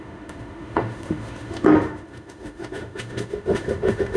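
A metal pizza cutter cutting through a baked pizza on a wooden cutting board: a knock about a second in and a louder one near two seconds, then a quick run of ticks as the blade works through the crust.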